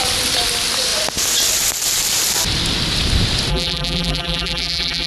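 Steady rain falling and pattering on the ground, with two sharp taps about a second and two seconds in. The hiss turns duller about halfway through.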